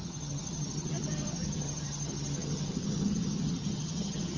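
Insects chirping in a steady, evenly pulsed high trill, faint, over a low rumble that grows a little louder in the second half.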